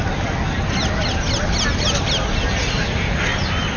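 Birds calling in the trees: a rapid run of short, high falling chirps about a second in, with scattered chirps near the end, over a steady low rumble.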